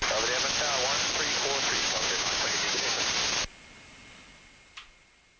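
VHF airband AM radio transmission played through a software-defined radio. The squelch opens suddenly a moment in: a voice buried in hiss and static for about three and a half seconds, then it cuts off abruptly.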